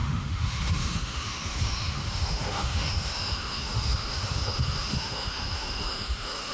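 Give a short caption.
Handheld electric sander running against the wooden boards of a frame, a steady motor whine over rough rubbing noise.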